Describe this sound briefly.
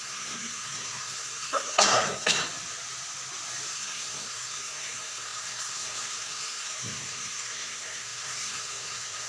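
Vegetables frying in a steel kadai on a gas stove: a steady sizzling hiss.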